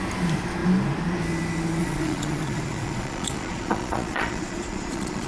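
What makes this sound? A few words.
pliers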